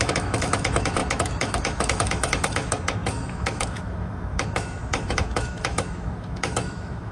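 Rapid, repeated clicking of the Chinese diesel heater controller's buttons, stepping the fuel-pump frequency down from 5.5 Hz to the lowest setting, 1.7 Hz. The presses come very fast at first and thin out over the second half, over a low steady hum.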